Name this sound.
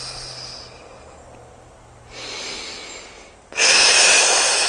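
breathing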